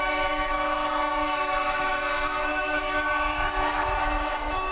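A loud chord of several steady tones held together without a break, like a multi-note horn, starting suddenly just before and sounding throughout.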